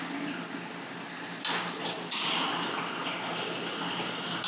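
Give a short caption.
Metal ice-cream spatulas knocking and scraping on a rolled-ice-cream cold plate: sharp metallic clicks at irregular intervals.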